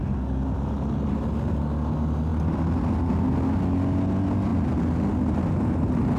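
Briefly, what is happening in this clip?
BMW R 1250 GS boxer-twin engine heard from on board at road speed, under steady wind noise. The engine note climbs in pitch several times as the bike accelerates.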